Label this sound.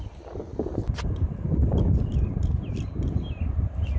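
train horn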